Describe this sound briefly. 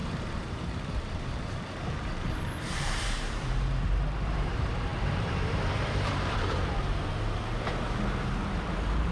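Road traffic heard from a moving bicycle: the engines of passing cars and heavier vehicles.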